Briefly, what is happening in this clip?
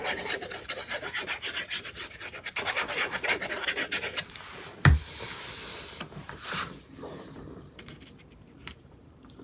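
Fine-tip glue bottle scratching over cardstock as glue is drawn on in quick squiggles, a rapid run of rasping strokes.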